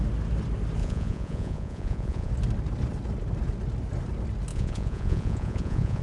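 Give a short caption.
A 2006 VW diesel Beetle driving along a gravel dirt road, heard from inside the cabin: a steady low engine and road rumble with occasional faint clicks from the gravel.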